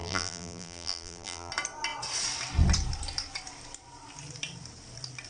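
Gram-flour pakora batter frying in hot oil: a steady sizzle with many scattered pops and crackles. A louder rush and a low thump come about two and a half seconds in.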